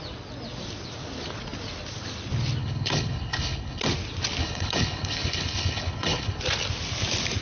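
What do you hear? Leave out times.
Machete blade striking and scraping purple sugarcane stalks as they are trimmed.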